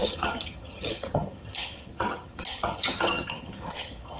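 Chopsticks clicking and scraping against a ceramic rice bowl as rice is shovelled in, irregular light taps about every half second. A few short ringing clinks come near the end.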